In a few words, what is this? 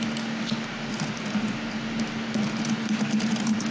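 keyboard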